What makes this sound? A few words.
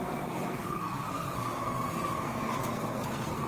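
propane torch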